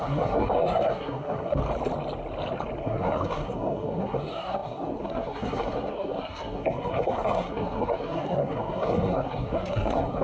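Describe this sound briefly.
Sea water splashing and rushing along the hull of a Stealth 457 fishing ski as it is paddled downwind, with the paddle blades splashing in and out of the water at irregular moments throughout.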